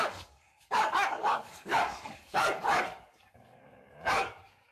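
A dog barking repeatedly at a chicken it is squaring up to: about seven barks, with a pause of about a second near the end.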